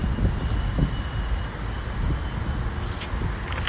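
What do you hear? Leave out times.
Steady low rumble of urban outdoor background noise.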